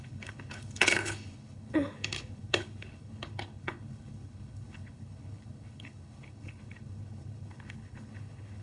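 Small plastic toy pieces clicking and knocking against a wooden tabletop as they are handled and set down, a scatter of light taps in the first half, with a brief rustle about half a second in.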